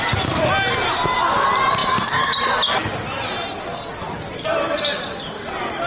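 Live basketball game sound in a gym: a basketball bouncing on the court amid the voices of players and spectators.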